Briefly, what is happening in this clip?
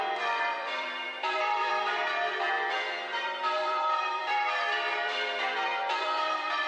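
Tower bells rung from ropes in change ringing: a steady, even run of overlapping bell strikes.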